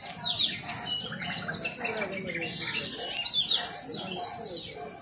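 Several small birds chirping and calling in dense, overlapping short chirps, many of them falling in pitch.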